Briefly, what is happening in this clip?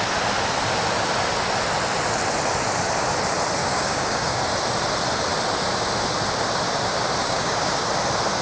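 Mountain creek rushing over a small cascade.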